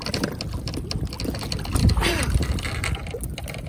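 Steady low rumble of wind and water around a Sea-Doo jet ski, with a short voice about two seconds in.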